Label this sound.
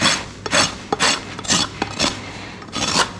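hoof rasp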